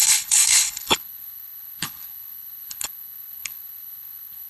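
Paper strips rustling and crinkling as hands slide and press them on a tabletop for about the first second, followed by three faint light ticks.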